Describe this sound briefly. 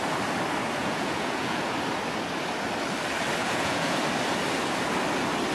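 Sea waves breaking on a sandy shore.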